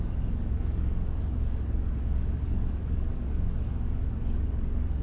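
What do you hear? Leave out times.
Steady low rumble of a car driving through city traffic.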